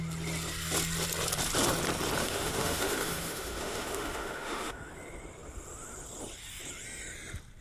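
Axial RBX10 RYFT RC rock bouncer running over gravel and dirt: tyre and gravel noise with a few knocks, the loudest about two seconds in, then quieter after about five seconds.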